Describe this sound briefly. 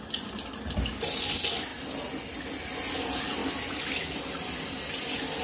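Cold water running from a kitchen tap through sorrel in a plastic colander into a stainless steel sink.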